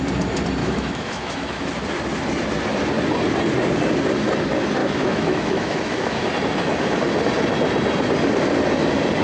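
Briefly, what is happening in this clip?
Freight train rolling past at close range.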